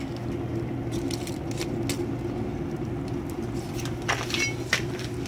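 Kindling burning in the feed tube of a rocket mass heater, with scattered crackles and snaps, a small cluster of them past the middle, over a steady low hum.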